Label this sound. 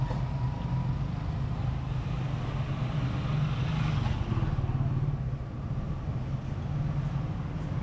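street traffic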